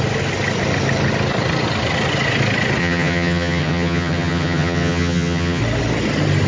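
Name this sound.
motorcycle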